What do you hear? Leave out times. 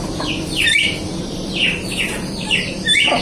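Birds in an aviary calling busily.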